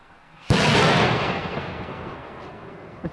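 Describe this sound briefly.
A 5-inch James Bond salute canister shell firing from its mortar tube.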